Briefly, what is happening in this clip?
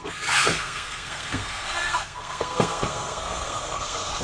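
A small robot tractor's trailer tipping out a load of feed grain.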